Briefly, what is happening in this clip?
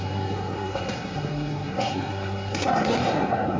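Crowd chatter over a steady low hum.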